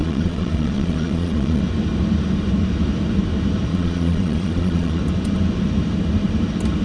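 Steady low hum and rumble inside the cabin of a 2007 Audi A8 W12 with its W12 engine idling. A few faint clicks about five and seven seconds in, as the MMI controller steps through the news list.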